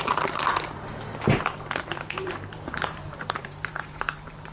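Thin plastic transport bag crinkling and rustling as it is handled, with scattered small clicks and a soft knock about one and a half seconds in.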